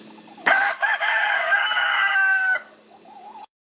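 A rooster crowing: one long, loud crow of about two seconds, with a brief catch near its start. Fainter wavering calls come just before and after it, and the sound cuts off abruptly near the end.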